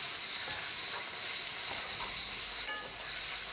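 Chopped zucchini pulp, spring onions, garlic and mint sizzling in olive oil in a frying pan while being stirred with a wooden spoon; a short knock of the spoon on the pan about two and a half seconds in.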